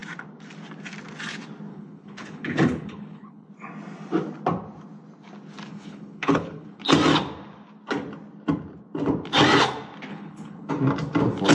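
Cordless drill-driver run in a series of short bursts, backing out screws from a sheet-metal panel, with a steady low hum underneath.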